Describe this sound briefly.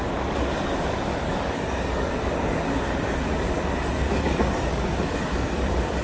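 Freight train of covered hopper wagons rolling past at close range, wheels rumbling and rattling on the rails.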